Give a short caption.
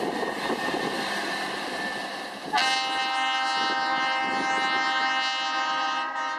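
A rail maintenance-of-way track machine rolls along the rails with a noisy rumble and clatter.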